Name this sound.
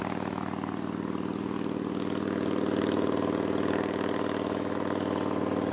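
truck engine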